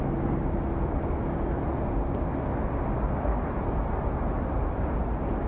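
Steady low rumble of road traffic crossing the elevated expressway bridges over the river.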